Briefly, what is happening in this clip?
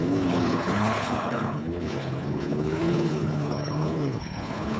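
A Can-Am UTV's engine revving up and down again and again as the driver works the throttle to crawl it over boulders.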